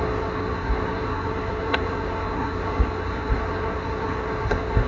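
Steady electrical hum picked up by a webcam microphone, with a few scattered faint clicks, the loudest near the end.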